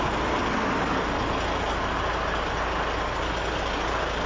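Heavy truck's diesel engine idling, a steady low rumble with a noisy hiss above it.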